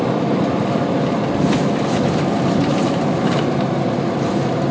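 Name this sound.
bus engine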